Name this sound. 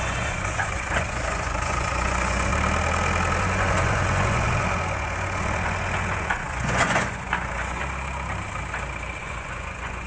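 backhoe loader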